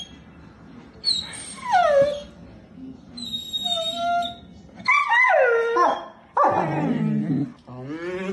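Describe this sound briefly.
Puppies play-fighting, barking in quick runs of short barks.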